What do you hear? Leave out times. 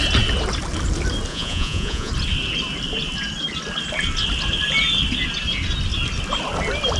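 Water trickling and splashing.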